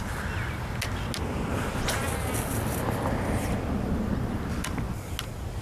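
Five sharp, brief clicks at uneven intervals from a baitcasting rod and reel being handled, over a faint steady outdoor background.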